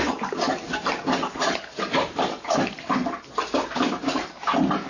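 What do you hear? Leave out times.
Sows eating cooked taro-stem bran mash from a trough.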